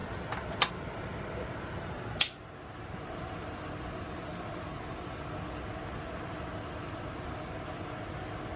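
Steady, even background hum, like a fan or room ventilation running, with two sharp clicks about a half and two and a half seconds in.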